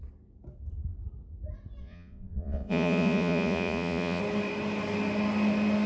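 Philips countertop blender switched on about halfway through, its motor running steadily as it mixes chocolate pudding powder and milk.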